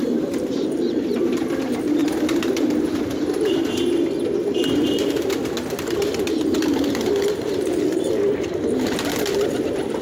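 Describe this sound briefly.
A flock of domestic gola and racer pigeons cooing together, many overlapping low coos forming a continuous murmur.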